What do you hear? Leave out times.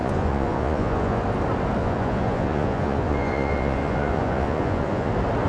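Steady ambient noise of a large indoor exhibition hall: an even, featureless rumble with no distinct events.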